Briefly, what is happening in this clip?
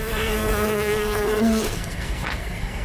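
A housefly buzzing in flight.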